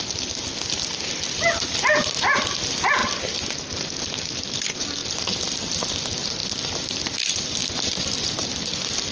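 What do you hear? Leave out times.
Dried fish sizzling in oil in a frying pan over a fire, a steady hiss with scattered crackles.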